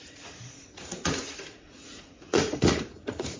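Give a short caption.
About five hard knocks and thumps as a cardboard figure box and a Godzilla action figure are set down and moved on a wooden tabletop.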